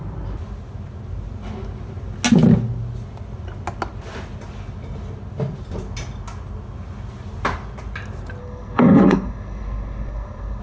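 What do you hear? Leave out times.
Household objects being handled: scattered knocks and thumps as things are packed and set down.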